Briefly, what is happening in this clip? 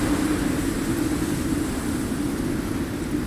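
Steady rushing wind with a low moaning howl that wavers slightly in pitch.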